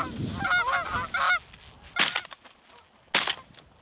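Canada geese honking close overhead for about a second and a half, then two shotgun shots about a second apart, the second the louder.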